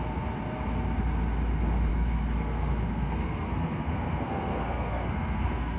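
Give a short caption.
Hankyu 9000 series electric train running, heard from inside the passenger car.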